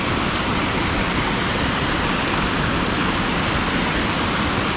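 River rapids rushing steadily, a constant noise of fast-moving water.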